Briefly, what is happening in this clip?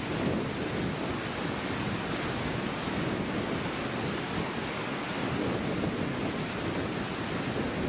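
A steam locomotive hissing over a steady low hum.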